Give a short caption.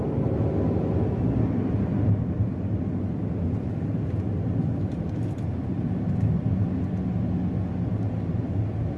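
Car engine and road noise heard from inside a moving car, a steady low rumble.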